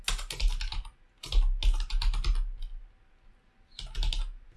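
Typing on a computer keyboard: quick runs of keystrokes with a short pause between runs a little past the middle.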